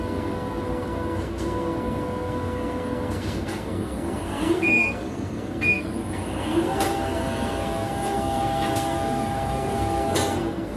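Portable embroidery machine being run on test: its motor gives a steady whine for a few seconds, stops, then whines again near the end with a fuller tone. A few clicks and two short beeps come in between.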